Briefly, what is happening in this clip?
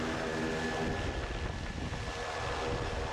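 Pilatus Porter jump plane's propeller engine running steadily at ground idle, a droning hum.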